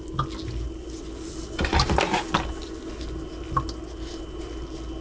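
Wet polished rocks being handled and rubbed in nitrile-gloved hands, with soft squishing of wet gloves and a few light clicks. Near the middle comes a brief, denser scrubbing rustle.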